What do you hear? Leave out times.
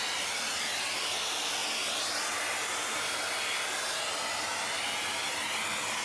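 Miele canister vacuum cleaner running steadily, its rushing suction noise sweeping up and down in pitch now and then as the nozzle is moved about.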